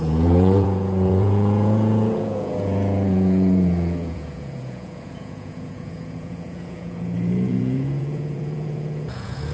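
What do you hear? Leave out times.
Off-road 4x4 engine revving hard in repeated bursts, the pitch climbing and dropping back several times.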